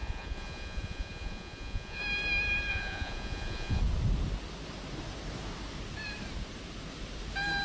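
Tabby-and-white kitten meowing four times: a short meow at the start, a long, slightly falling meow about one and a half seconds in, and two short meows near the end. A brief low rumble about three and a half seconds in.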